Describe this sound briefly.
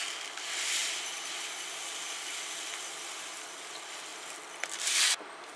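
Sesame seeds ground with a wooden pestle in a ridged ceramic suribachi.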